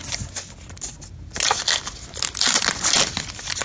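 A Topps Gypsy Queen baseball card pack wrapper crinkling and being torn open by hand. It starts about one and a half seconds in, after a few faint clicks of cards being handled.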